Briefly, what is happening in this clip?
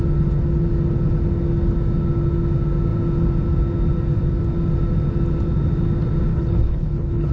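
Airbus A320 cabin noise while taxiing with the jet engines at idle: a steady drone with a low rumble and two constant humming tones, unchanging throughout.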